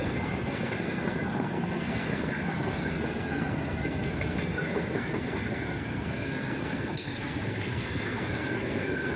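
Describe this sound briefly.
Freight train wagons rolling past close by: a steady rumble and clatter of steel wheels on the rails, with a high whine from the wheels.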